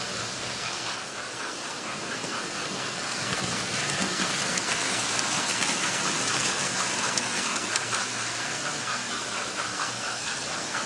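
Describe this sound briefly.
Model trains running on a model railway layout: a sound-fitted model steam locomotive's speaker gives a steady hiss with a rhythmic chuff, over the running clatter of the models on the track.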